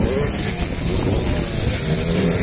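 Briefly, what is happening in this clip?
Two-stroke motocross dirt bike engines revving on a dirt track, their pitch rising and falling as the riders work the throttle.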